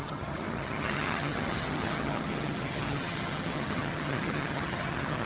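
Ocean surf breaking on a sandy beach: a steady, loud wash of waves that swells about a second in.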